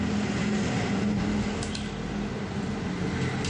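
A steady low mechanical hum, with two light clicks about two and three and a half seconds in as test leads are clipped on.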